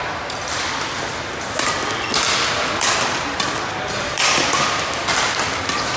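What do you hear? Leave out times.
Badminton rackets striking the shuttlecock in a doubles rally.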